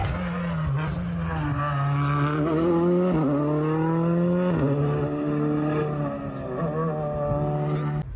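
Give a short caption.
Rally car engines at full throttle as cars pass on the stage: each note climbs in pitch and drops back at every gear change, over and over. The sound comes in several short clips cut one after another.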